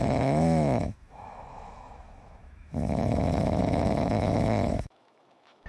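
A sleeping cat snoring: two long snores about three seconds apart with a quieter breath between, the first ending in a brief rising-and-falling whistle.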